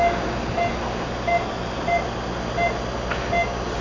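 Patient monitor's pulse oximeter beeping, short tones of one steady pitch about every two-thirds of a second, one beep per heartbeat at roughly 90 a minute, over a low room hum.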